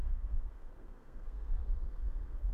Punto Franco Nord, Trieste, Italy - sunnday afternoon quietness
quiet ambience inside of voluminous hall with decayed rooftop
8 September 2013